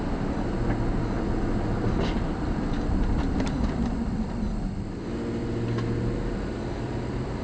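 Car engine running and tyre and road noise heard from inside the cabin while driving. The engine note falls and settles to a steady tone about four to five seconds in, and there is a light click a little after two seconds.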